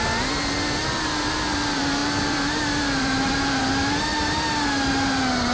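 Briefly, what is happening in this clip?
FPV quadcopter's electric motors and propellers buzzing loudly, heard from the quad's onboard camera, at a steady pitch that wavers gently up and down with throttle changes.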